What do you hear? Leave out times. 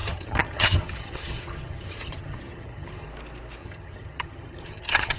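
Pause with a low steady room hum, broken by a few short knocks and rustles in small clusters.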